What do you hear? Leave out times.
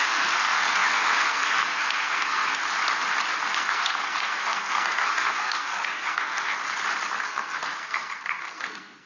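Audience applauding.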